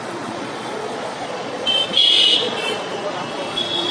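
Traffic noise and voices of a street procession, with a vehicle horn honking twice about two seconds in: a short toot, then a louder one held for just under a second.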